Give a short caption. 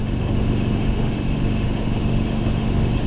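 2009 Harley-Davidson Sportster 1200 Low's air-cooled Evolution V-twin running at a steady cruise of about 45 mph, its engine note holding the same pitch throughout over a constant rush of road noise.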